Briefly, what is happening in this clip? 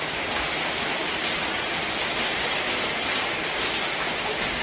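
Steady rain falling, an even hiss with scattered small drip ticks.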